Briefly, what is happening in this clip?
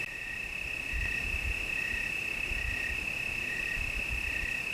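Crickets chirping.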